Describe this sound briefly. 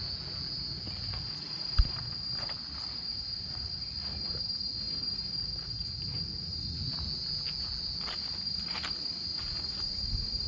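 Steady, shrill chorus of insects holding one unbroken high tone, over a low rumble.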